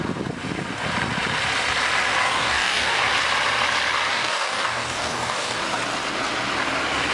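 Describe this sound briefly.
A convoy of four-wheel-drive vehicles, Toyota Land Cruisers among them, driving slowly one after another along a muddy track, the engines running steadily as they pass.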